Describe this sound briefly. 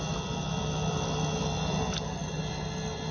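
Small motor-driven circulation pump and ultrasonic cleaner running together: a steady mechanical whir and hum as the pump circulates water through tubes into a glass jar in the cleaner's tank.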